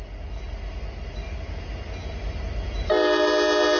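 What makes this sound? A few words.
train horn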